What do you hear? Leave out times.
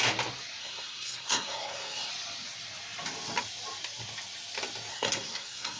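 Hot oil sizzling steadily in a steel kadhai as kachoris deep-fry.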